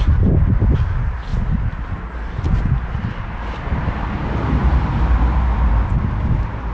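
Wind buffeting the microphone: a steady low rumble that swells and eases a little with the gusts.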